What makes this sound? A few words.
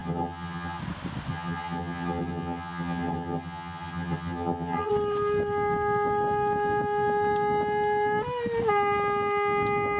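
conch shell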